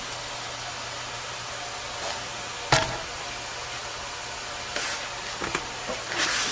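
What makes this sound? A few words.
metal parts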